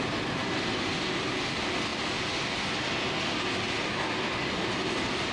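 Steady mechanical running noise, an even rumble and hiss with faint steady tones, without separate knocks or changes.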